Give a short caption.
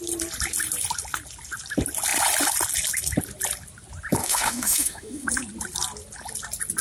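Ducklings swimming and dabbling in shallow muddy water: faint, irregular small splashes and trickles.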